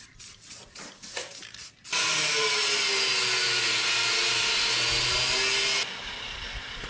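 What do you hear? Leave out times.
Arc welding on the cracked steel mower deck.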